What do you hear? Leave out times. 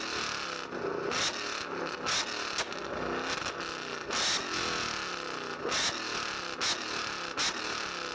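Ford Mustang revved hard against a two-step launch-control limiter, firing a long series of loud, irregular exhaust pops and bangs out of the Borla exhaust while the revs rise and fall between them.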